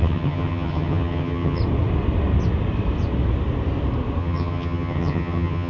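Jet engines of a departing Boeing 787-8 airliner, a steady low rumble as it climbs away after takeoff.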